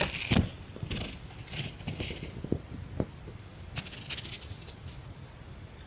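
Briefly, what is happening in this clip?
Steady high-pitched insect calling, with a few sharp knocks or taps.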